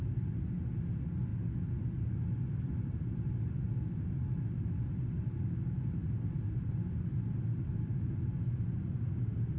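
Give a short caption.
Steady low drone of a Boeing 787-9's engines and the rush of air past the fuselage, heard inside the passenger cabin in flight.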